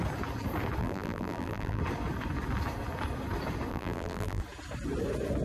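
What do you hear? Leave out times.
Tren Patagónico passenger train running on the rails, a steady rushing rumble with frequent wheel clicks over the rail joints.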